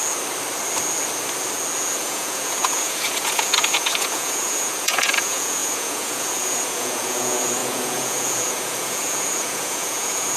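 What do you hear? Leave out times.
A screw cap twisted off a paper vinegar carton.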